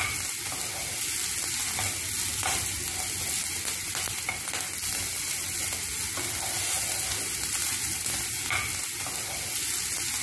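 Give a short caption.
Chopped onion and garlic sizzling in hot oil in a nonstick frying pan while a wooden spatula stirs them, scraping and tapping the pan, with an occasional sharper tap. This is the sauté of the aromatics, cooking the onion until translucent.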